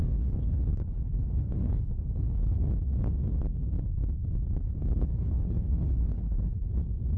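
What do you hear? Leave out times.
Strong wind buffeting the microphone under a thunderstorm, a steady low rumble throughout.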